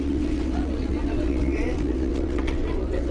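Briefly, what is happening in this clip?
Tourist boat's engine idling with a steady low drone while people chatter aboard.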